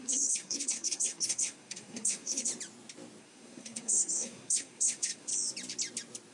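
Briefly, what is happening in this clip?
Hummingbirds chattering at a feeder.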